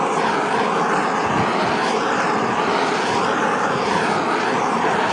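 Handheld kitchen blowtorch burning with a steady hiss of flame, melting and browning grated gruyère cheese. The hiss wavers in tone about once a second.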